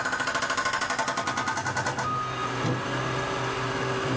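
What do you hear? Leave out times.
Hydraulic breaker on a skid steer loader hammering through an old asphalt-over-concrete driveway in two long bursts of rapid blows.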